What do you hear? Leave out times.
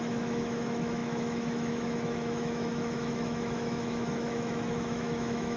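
Cummins KTA50-G8 16-cylinder diesel generator set running at steady speed: a loud, even drone with a few held tones over dense machine noise.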